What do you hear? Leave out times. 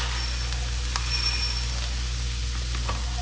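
Arborio rice toasting with garlic and onion in a hot oiled pan, sizzling steadily.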